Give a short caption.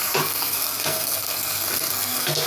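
Diced onions and meat slices sizzling steadily in a nonstick frying pan. A metal spatula stirs them, knocking against the pan about half a dozen times.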